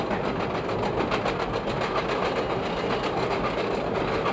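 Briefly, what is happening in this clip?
Chicago 'L' rapid-transit train running on elevated track, a steady rumble with frequent clicks of the wheels over rail joints.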